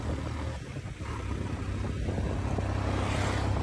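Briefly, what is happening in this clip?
Road traffic: a steady low vehicle rumble.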